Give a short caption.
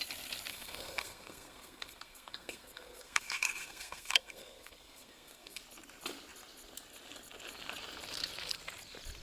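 Mountain bikes on a gravel dirt track: faint outdoor noise with scattered sharp clicks and crunches.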